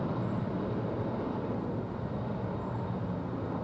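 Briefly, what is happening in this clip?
Boeing 737-800 jet's CFM56-7B turbofan engines at takeoff.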